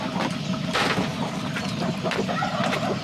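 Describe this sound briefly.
Wood fire crackling and popping in an open hearth under a large pot, over a steady low rumble, with a few sharper knocks and clatters as the firewood is stirred with a stick.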